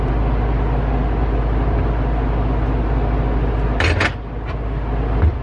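Metal clicks and taps from handling a cast-iron hand-crank grain grinder, two or three about four seconds in, then a single sharper knock near the end, over a steady low hum.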